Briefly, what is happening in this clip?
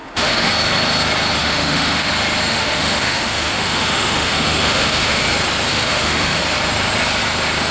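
Outdoor ambient noise: a low steady background hiss with a few faint clicks.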